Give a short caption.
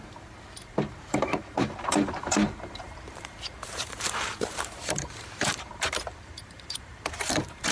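Hand tools pulling old nails out of weathered reclaimed lumber: clusters of sharp metallic knocks and clinks.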